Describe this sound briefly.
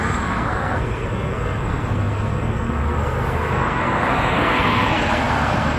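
A passing vehicle.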